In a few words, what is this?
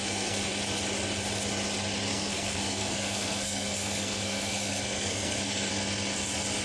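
finishing machine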